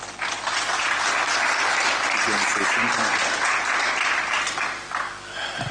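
Audience applauding, rising about half a second in and dying away shortly before the end.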